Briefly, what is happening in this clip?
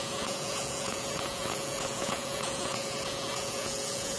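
Fiber laser engraver marking leatherette.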